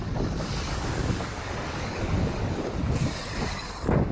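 Wind buffeting the microphone, with waves washing against the rocks of a jetty. The wind noise surges loudest about four seconds in.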